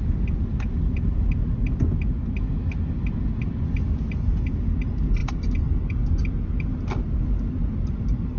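Steady rumble of a car's engine and tyres on a snow-covered road, heard inside the cabin, with the turn-signal indicator ticking evenly about three times a second until it stops partway through.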